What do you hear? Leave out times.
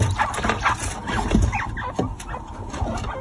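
Baby chinchillas squeaking.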